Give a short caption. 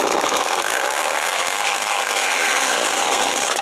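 Two-stroke engine of a Remington Super 754 chainsaw being pull-started. It fires in several short bursts.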